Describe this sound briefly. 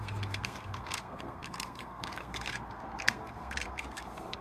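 Diecast metal Ram pickup model being handled.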